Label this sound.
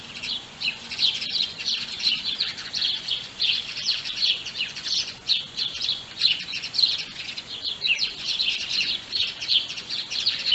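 birds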